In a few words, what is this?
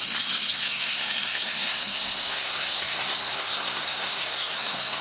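frying fish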